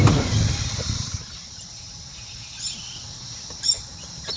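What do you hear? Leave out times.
Stand-on ride-on mower's engine running steadily.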